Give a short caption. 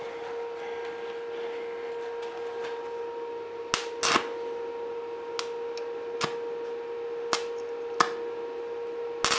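Electric arc welding a small steel cutter into a flat steel bar.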